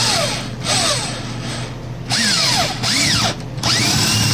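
Electric drill boring through the floor with a 13/16-inch paddle bit, run slowly in short stop-start bursts with the motor's pitch rising and falling. From about four seconds in it holds a steady speed with a constant whine.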